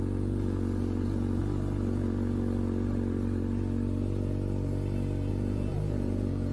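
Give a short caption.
Suzuki Katana's 999cc inline-four engine idling steadily, an even hum that holds the same pitch throughout with no revving.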